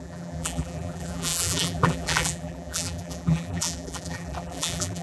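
Scattered sharp clicks and clinks of a metal fork against a plate, with mouth sounds of eating, as roast chicken is picked apart and eaten. About seven or eight separate clicks, irregularly spaced.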